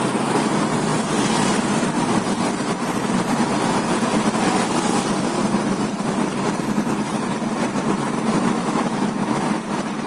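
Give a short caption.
Car engine and tyre noise heard from inside the cabin while driving, a steady low hum.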